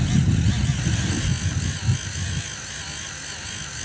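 Small electric fuel pump on a gas can running steadily as it pumps gasoline into a model UAV's fuel tanks, with a low rumble during the first couple of seconds.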